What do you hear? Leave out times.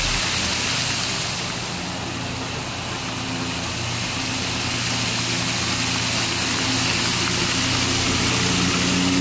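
Ground-level fountain jets spraying up from paving and splashing back down: a steady loud hiss of falling water.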